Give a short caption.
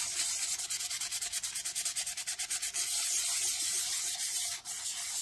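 Sandpaper rubbed rapidly back and forth over a bare stainless steel tumbler, scuffing the metal as prep-sanding before coating.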